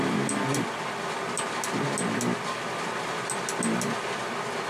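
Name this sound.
clicks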